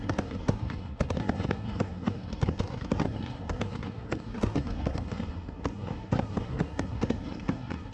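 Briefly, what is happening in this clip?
Vedikkettu fireworks display: a dense, continuous barrage of firework bangs and cracks, overlapping with barely a gap and easing only briefly a few times.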